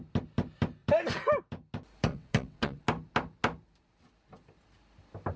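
Mallet rapidly striking a punch held against a sailboat's chain plate to drive the stuck plate out of the hull: sharp strikes about four a second, a break of under two seconds, then a few more strikes near the end.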